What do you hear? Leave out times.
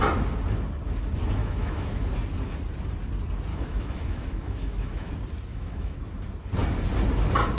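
Two-axle retro tram motorcar moving slowly, heard from inside its wooden saloon.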